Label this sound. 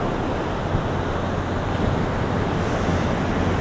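surf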